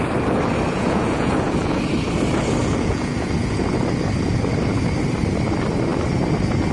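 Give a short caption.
Wind rushing over the microphone of a moving motorbike, with the bike's engine running steadily beneath it.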